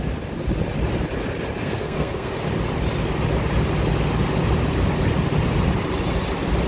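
R68 subway train running away along elevated steel tracks after bypassing the station, a steady low rumble that swells slightly partway through.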